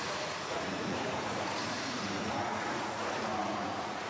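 Electric 2WD short course RC trucks racing on a dirt track: a steady whine of their electric motors mixed with tyre noise on the dirt.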